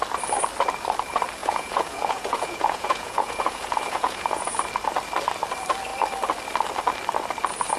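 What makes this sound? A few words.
horse hooves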